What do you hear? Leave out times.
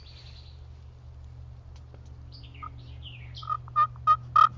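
Turkey yelping.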